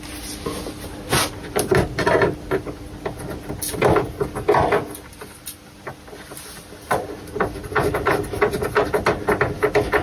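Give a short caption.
Irregular clicks, taps and scrapes of hands and a screwdriver working on the opened metal chassis of a Revox B 285 receiver. They come in several clusters separated by quiet pauses.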